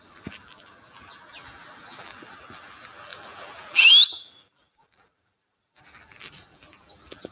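One short, sharp whistle rising quickly in pitch, about halfway through; the rest is quiet.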